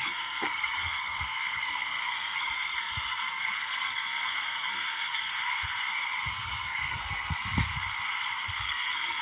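Night-time insect chorus: a faint, steady high drone with short groups of quick chirps repeating above it, and a few soft low knocks a little past the middle.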